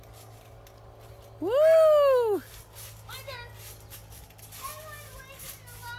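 A loud, drawn-out "woo!" cheer about one and a half seconds in, its pitch rising and then falling, with faint children's voices around it.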